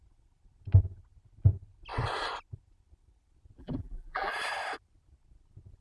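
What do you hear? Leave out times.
Barn owl chicks giving their hissing, snore-like begging calls.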